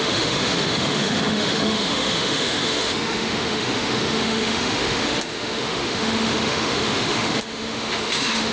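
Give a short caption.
Heavy-industry plant noise.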